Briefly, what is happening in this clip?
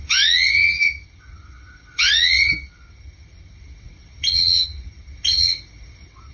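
Domestic canary singing.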